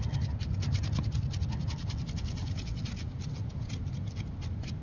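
Small stiff-bristled brush on a mushroom knife scrubbing dirt off a lobster mushroom: a rapid, irregular series of faint scratchy strokes.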